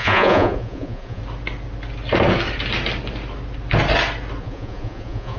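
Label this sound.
fishing line handling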